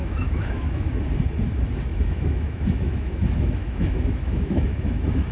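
Express passenger train running on the rails, heard from on board: a steady low rumble from the coaches and wheels with irregular low knocks.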